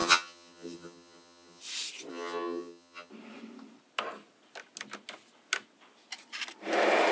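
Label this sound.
magnetic balls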